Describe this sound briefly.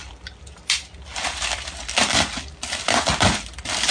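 Plastic bubble wrap crinkling and rustling as it is pulled apart and peeled off by hand, in several long stretches with short pauses between and occasional sharp clicks.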